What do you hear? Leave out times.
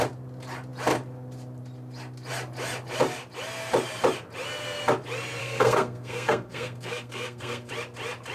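Cordless drill-driver driving screws into a wooden board.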